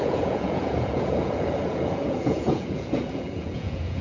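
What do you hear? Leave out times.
Local passenger train running on the rails: a steady rumble of the coach and wheels, with a few sharp clicks from the wheels over the track.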